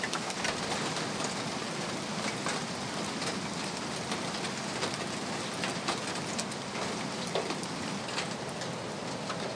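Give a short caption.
Heavy rain and hail pelting roof tiles and a garden in a thunderstorm: a dense, steady hiss full of sharp clicks of individual hits.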